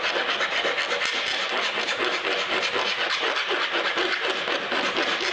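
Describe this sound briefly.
Hand file rasping back and forth in quick, steady strokes along the edge of an aluminium part, bevelling it for welding.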